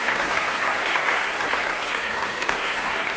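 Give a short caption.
Audience applauding steadily.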